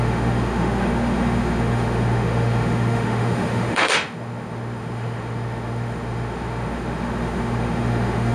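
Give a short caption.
Steady low electrical or fan hum of a small room.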